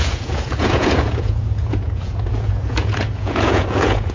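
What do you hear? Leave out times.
Dry autumn leaves pouring out of a paper leaf bag onto a pile.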